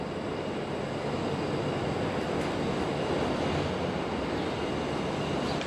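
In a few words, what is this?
train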